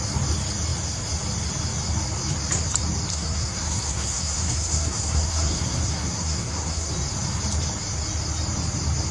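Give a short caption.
Crickets chirping steadily in the background over a low hum.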